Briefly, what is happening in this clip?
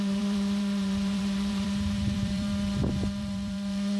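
Small DC motor driving a toy fan, running at a steady speed with a loud, even hum.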